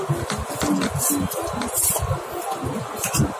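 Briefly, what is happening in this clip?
Close-up eating sounds of a person forking up and chewing instant pancit canton noodles: a run of short clicks and wet mouth smacks, with the metal fork tapping and scraping the plate.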